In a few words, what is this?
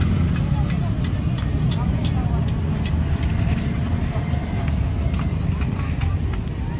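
voices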